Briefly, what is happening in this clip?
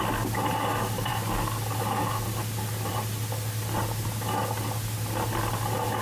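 Steady low electrical hum under a hiss, with a few faint knocks and rustles.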